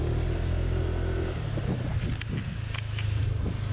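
Motor scooter engine running steadily while riding, with a few sharp clicks between about two and a half and three and a half seconds in.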